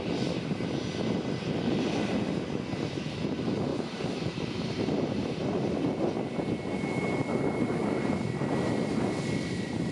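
Airbus A320-family airliner taxiing, its jet engines running at low thrust with a steady rumble. A thin, steady high whine comes in a little after halfway.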